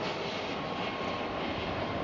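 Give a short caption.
Boeing 747-400 freighter's four jet engines on final approach to landing: steady jet noise with whining tones that slowly fall in pitch as the aircraft passes.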